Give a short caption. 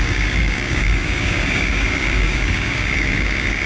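Motorcycle engine running steadily at road speed, with heavy wind rumble on the handlebar-mounted microphone.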